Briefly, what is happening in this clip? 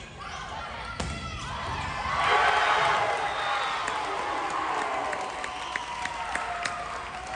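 Volleyball being played in a gymnasium.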